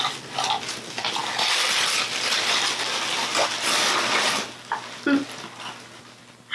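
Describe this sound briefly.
Pink tissue paper rustling and crinkling as a gift is unwrapped by hand, in irregular bursts.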